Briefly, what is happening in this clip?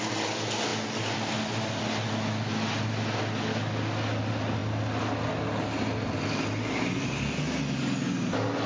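Racing trucks' big turbodiesel engines running and revving close by, in several clips joined together. The engine note changes abruptly a few times and drops in pitch now and then as a truck pulls away or eases off.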